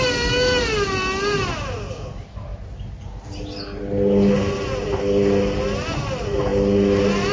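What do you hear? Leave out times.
Hoover front-loading washing machine's drum motor whining as it turns a heavy wet carpet.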